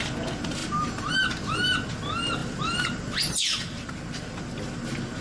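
Baby macaque crying. A run of about six short, arched calls is followed by one loud, high scream that rises and falls about three seconds in.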